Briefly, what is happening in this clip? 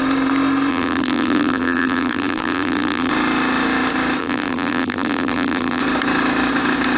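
Trail motorcycle engine running at low, steady revs.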